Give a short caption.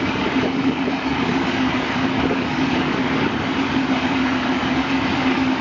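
A train passing close by: a steady rumble and clatter of wheels on the rails, with a steady low hum under it.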